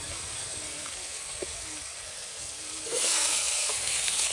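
Spice paste frying in hot mustard oil in a kadai, a low steady sizzle that jumps to a loud hiss about three seconds in as the potatoes go into the hot oil.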